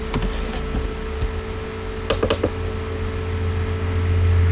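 A few soft computer-keyboard key clicks in quick succession about two and a half seconds in, over a faint steady room hum with a low tone.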